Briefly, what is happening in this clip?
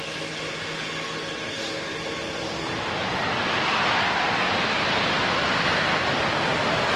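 Lockheed Martin F-35 fighter's Pratt & Whitney F135 jet engine.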